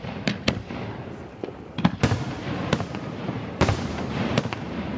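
Aerial fireworks going off in a quick series of sharp bangs, about eight in five seconds, with a rumble carrying on between them.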